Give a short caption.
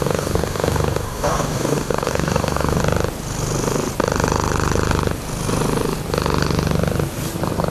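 Domestic cat purring close up.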